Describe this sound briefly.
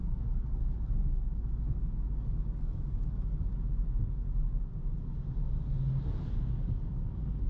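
Cabin noise inside a 2024 Opel Corsa driving on a wet road: a steady low road and tyre rumble.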